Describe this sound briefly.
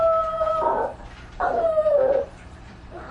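Dogs howling at night.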